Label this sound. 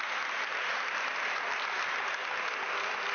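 audience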